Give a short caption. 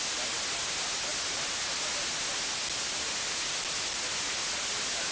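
Loud, steady static hiss from a narrow-FM receiver with its squelch open, tuned to the ISS 2-metre downlink on 145.8 MHz, with no voice coming through.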